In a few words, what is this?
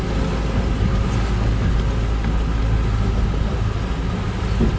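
outboard motor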